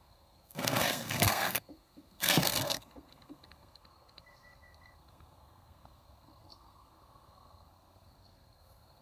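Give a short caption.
An insect trilling steadily at one high pitch in the background, with scattered clicks and knocks.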